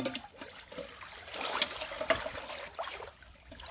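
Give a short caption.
Shallow pond water splashing and trickling as a plastic bottle trap and hands move through it, in two long stretches.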